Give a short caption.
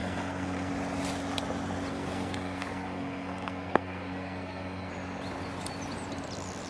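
Steady low drone of a distant engine under outdoor ambient noise.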